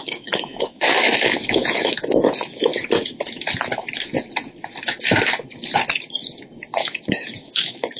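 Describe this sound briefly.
A person chewing ranch-dipped seasoned french fries, with crunchy bites and wet mouth sounds coming as irregular clicks and crackles.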